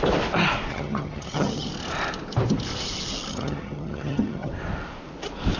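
Daiwa Saltiga 8000 spinning reel working under load with a big fish on the line: its mechanism clicks and whirrs in irregular bursts as line is pulled and wound.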